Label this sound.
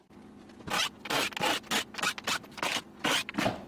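air blow gun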